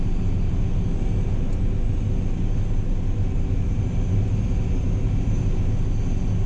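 John Deere 8520 tractor running steadily at road speed, its diesel engine and tyres making a loud, unbroken low drone.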